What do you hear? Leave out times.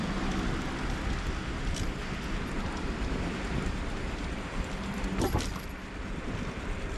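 Continuous road and traffic noise heard while riding a scooter along city streets, with a steady rumble and many short sharp clicks and knocks.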